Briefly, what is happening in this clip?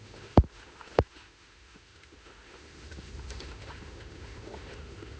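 Floodwater trickling and gurgling down a street drain.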